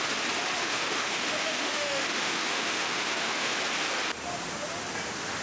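Steady hiss of heavy rain, with faint voices underneath. About four seconds in, the sound drops suddenly to a quieter, duller hiss.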